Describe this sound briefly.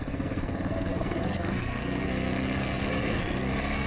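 Suzuki DR200's single-cylinder four-stroke engine running as the motorbike rides a rough dirt track, its pitch rising and falling with the throttle.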